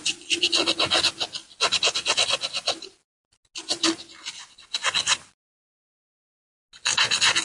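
Rapid back-and-forth scraping of sandpaper on the metal terminals of a blender motor's brush-holder assembly, cleaning off crust and rust. It comes in short bursts of about a second each, with a longer pause after the middle.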